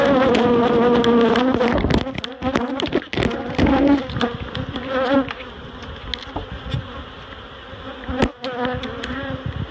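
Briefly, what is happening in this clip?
Angry, disturbed honeybees buzzing right at the phone's microphone: a droning hum that swells and fades, broken by many sharp thuds as bees fly into the phone.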